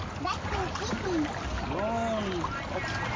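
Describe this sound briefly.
Shallow stream water running and splashing around people wading in it.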